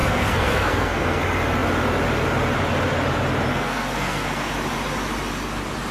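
Heavy machinery engines running steadily with a dense mechanical rumble, as in mining or digging work; a low hum drops away about four seconds in.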